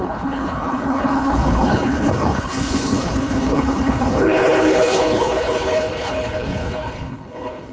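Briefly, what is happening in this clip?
Diesel freight locomotive's multi-chime air horn.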